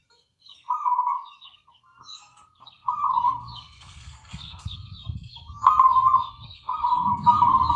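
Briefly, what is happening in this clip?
Zebra doves cooing.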